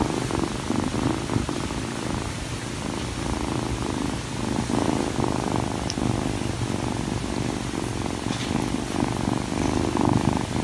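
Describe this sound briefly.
A three-month-old Ragdoll kitten purring quietly and steadily while being stroked.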